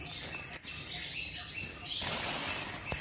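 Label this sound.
bird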